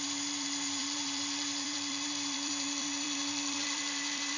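Small CNC router spindle running with a steady whine, one constant tone, as a broken 60-degree engraving bit cuts a shallow pass into plexiglass.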